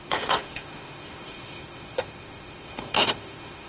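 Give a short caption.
A few sparse, sharp clicks and knocks of kitchen utensils against the soup pot and bowl.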